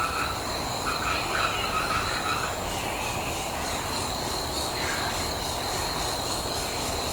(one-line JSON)
{"title": "富陽自然生態公園, Da'an District, Taipei City - In the woods", "date": "2015-07-05 19:07:00", "description": "In the woods, Bird calls, Frog sound\nZoom H2n MS+XY", "latitude": "25.02", "longitude": "121.56", "altitude": "33", "timezone": "Asia/Taipei"}